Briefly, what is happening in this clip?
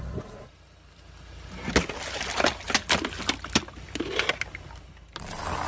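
Car tyres rolling over and crushing objects on asphalt.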